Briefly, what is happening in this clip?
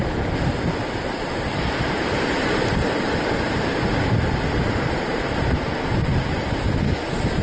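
Wind buffeting the microphone in gusts over the steady wash of surf breaking on the beach.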